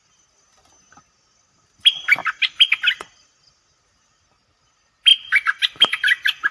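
A bulbul singing: three bursts of rapid, chattering notes, about a second or more each, the first about one and a half seconds in and the last two close together near the end.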